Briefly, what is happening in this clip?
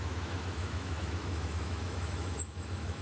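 SRT diesel locomotive and train standing with engines running.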